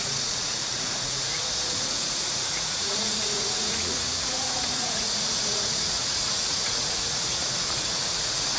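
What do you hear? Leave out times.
Steady high-pitched chirring of an insect chorus.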